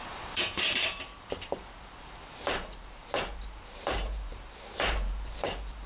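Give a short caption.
Square-bladed vegetable knife cutting a carrot on a plastic cutting board.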